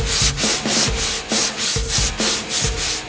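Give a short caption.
Hand sanding with a long sanding board pushed back and forth over a foam-and-microballoon cowling plug.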